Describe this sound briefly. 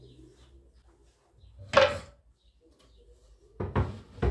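Sharp household knocks and clacks of objects being handled.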